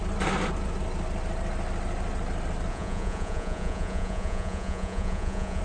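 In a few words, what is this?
tractor engine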